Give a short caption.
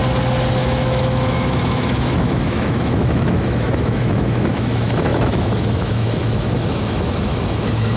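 An old car cruising at highway speed, heard from inside the cabin: a steady engine drone with road and wind noise.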